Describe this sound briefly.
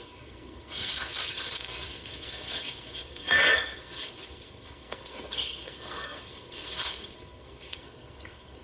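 Glass bowls clinking and knocking on the counter.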